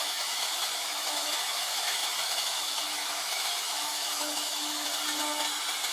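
CNC router spindle running steadily as its bit carves scrollwork into a wooden board: an even, high whir with a faint low hum that comes and goes.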